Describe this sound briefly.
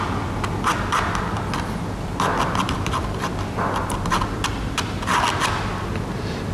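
Ink pen scratching quick strokes across rough 300 lb Arches watercolour paper: a run of short, irregular scratches with brief pauses between them.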